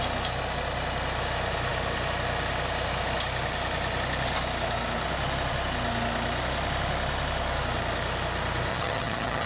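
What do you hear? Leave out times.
Kioti compact tractor's diesel engine running steadily while it handles a log on its pallet forks.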